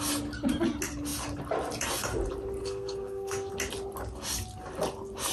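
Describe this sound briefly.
Several people slurping and chewing spicy ramen noodles: a continual run of short, wet slurps.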